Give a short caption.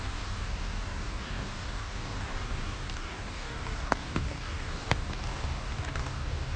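Steady rain falling, with sharp single drops landing close by.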